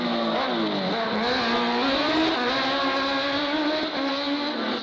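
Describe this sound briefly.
Open-wheel race car engine revving hard, its pitch falling and climbing again as the car brakes and accelerates.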